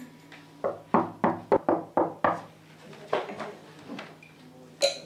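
Knocking on a wooden door: a quick run of about eight knocks, then a few looser ones. Near the end comes a single sharp, ringing clink.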